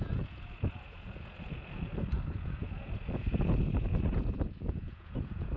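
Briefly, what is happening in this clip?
Wind buffeting the microphone: an uneven, gusting low rumble with frequent knocks and crackles.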